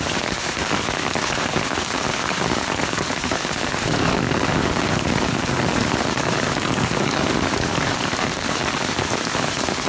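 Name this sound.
rain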